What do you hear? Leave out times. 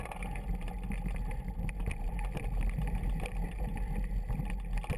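Steady loud rumble of wind buffeting and rattling on a mountain-bike-mounted action camera as the bike rolls down a rough, rocky dirt track.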